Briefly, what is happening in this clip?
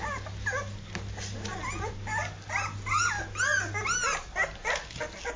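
A litter of two-and-a-half-week-old Dogue de Bordeaux puppies whimpering and squeaking, many short high whines overlapping one after another.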